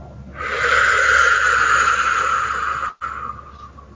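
A person blowing out a long, slow deep breath through the mouth: a steady rush of air that starts about half a second in, lasts about two and a half seconds and trails off near the end. It is the exhale of a calming deep-breathing exercise.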